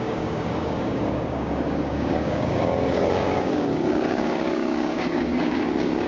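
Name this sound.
truck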